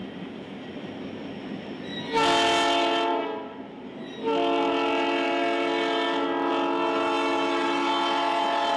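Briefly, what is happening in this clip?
Northwestern Pacific diesel freight locomotives sounding a multi-note air horn: a short blast.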